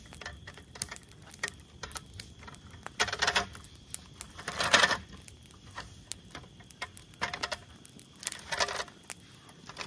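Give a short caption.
Irregular light taps and clicks with a few louder crinkling rustles.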